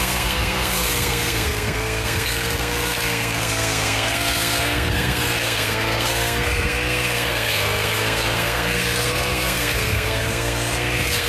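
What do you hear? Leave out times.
Brush cutter engine running at moderate, fairly low revs.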